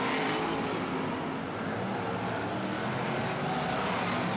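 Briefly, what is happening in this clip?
A pack of BRISCA F1 stock cars' V8 engines racing flat out round an oval, the engine note rising and falling as the cars lap through the turns.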